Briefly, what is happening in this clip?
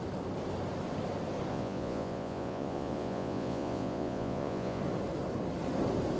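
Ocean surf: waves washing steadily onto a beach.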